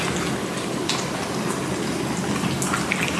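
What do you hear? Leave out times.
Two cats licking a lickable paste treat from bowls: faint, quick, irregular wet licking clicks and smacks.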